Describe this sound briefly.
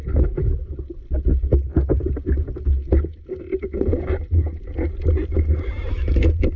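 Muffled water sloshing and gurgling around a camera moved underwater while swimming.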